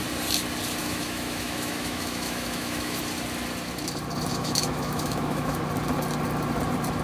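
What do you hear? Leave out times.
Loose-fill insulation blower running, with a steady hum of air and insulation rushing through the hose and scattered light ticks as pieces strike.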